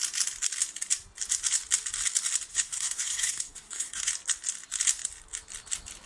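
3x3 plastic speed cube being turned rapidly by hand: a dense, irregular clatter of clicks as the layers snap round. The cube has just been lubricated with a fast lube.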